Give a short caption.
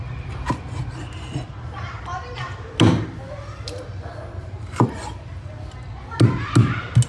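Meat cleaver chopping through raw pork ribs onto a round wooden chopping block: sharp chops, some single and some in quick runs of two or three, with pauses between.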